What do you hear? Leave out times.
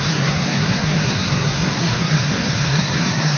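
Brooks Falls, a low river waterfall, rushing steadily: an even, unbroken noise of falling water.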